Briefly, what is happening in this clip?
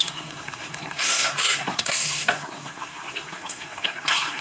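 Malpua batter pancakes deep-frying in a kadhai of hot oil: a steady sizzle and bubbling.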